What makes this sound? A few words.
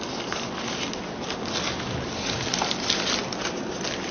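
paper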